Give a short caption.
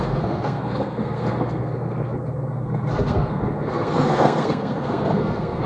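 Sea water washing and splashing close by.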